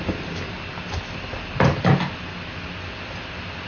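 A cardboard shipping box being handled on a table: one sharp knock about two seconds in, with a smaller click before it, over faint room tone.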